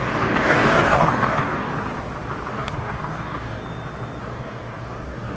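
A vehicle passing on the street: its noise swells for about two seconds and then fades away.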